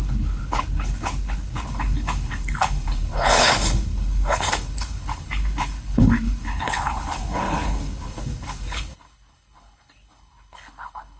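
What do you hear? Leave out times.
Close-miked eating sounds of black-bean instant noodles (jjajang ramyeon): wet chewing and mouth smacks.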